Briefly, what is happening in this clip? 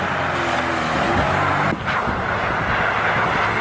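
Lada Niva's engine running under load as the 4x4 drives through mud and puddles, with the sound changing abruptly between shots.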